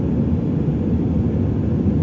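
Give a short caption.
Airbus A320 cabin noise in flight: the engines and the airflow over the fuselage make a steady, low rumble that does not change.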